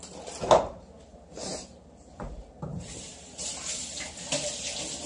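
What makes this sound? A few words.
water tap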